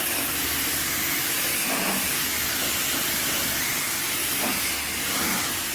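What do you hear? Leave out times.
High-pressure washer jet from a self-service car wash lance spraying onto a car's paint and glass: a steady, loud hiss of water, with a low steady hum underneath.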